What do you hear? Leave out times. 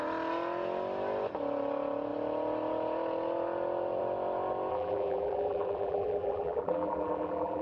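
BMW M5 F10's twin-turbo V8 with a Meisterschaft race exhaust accelerating hard at full throttle. The engine pitch climbs steadily through each gear.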